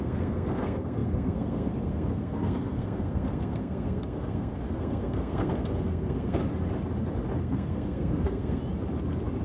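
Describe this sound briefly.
Narrow-gauge museum train running along its track, heard from aboard a passenger car: a steady rumble of wheels on rails with light clickety-clack from the rail joints.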